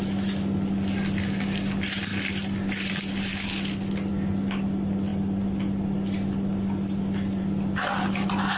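Paper food wrapper and packaging crinkling in short bursts, about two and three seconds in and again near the end, over a steady low hum.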